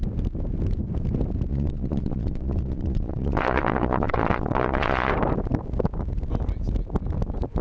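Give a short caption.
Strong, gusty wind buffeting the microphone: a steady low rumble with louder gusts that swell and die away several times.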